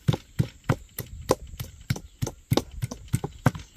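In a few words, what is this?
knife chopping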